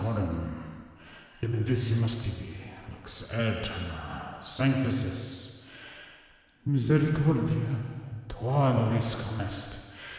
Speech > Solo speech
Creepy Latin Speech 4 Prayer or Summoning Deep Distant Voice
Deep distant voice saying random Latin words, praying, summoning, spell, chanting. Made for a story.
creepy, drama, eerie, ghost, Gothic, haunted, latin, prayer, praying, preist, scary, sinister, spookie, spooky, summoning, thrill